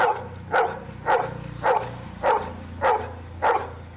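Golden retriever barking a steady series of single sharp barks, about two a second, about eight in all, counting out the number ten on cue.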